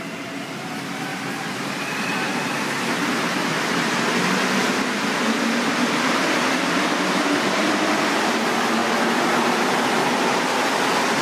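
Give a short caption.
Rubber-tyred Montreal Metro train pulling out of a station: its motors whine, rising in pitch as it speeds up, over a rush of running noise that grows louder.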